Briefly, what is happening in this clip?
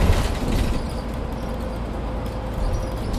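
Mercedes-Benz Citaro C2 Ü hybrid city bus driving, heard from inside the cabin. The drivetrain with its Voith automatic gearbox gives a low rumble and a steady hum, while interior fittings click and knock now and then.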